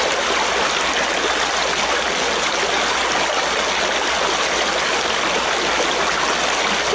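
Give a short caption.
Forest creek water trickling, a steady, even rush with no breaks.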